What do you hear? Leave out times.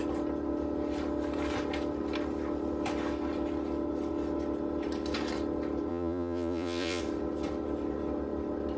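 Steady hum of a machine running in the room: a low drone with several held tones. Short rustles and clicks of paper pages being turned come now and then.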